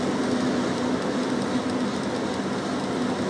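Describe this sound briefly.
Cabin noise of a moving bus: a steady engine drone with a constant low hum under a continuous rumble of tyres and body rattle.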